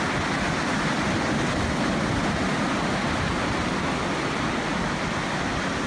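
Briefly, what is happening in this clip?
Ocean surf.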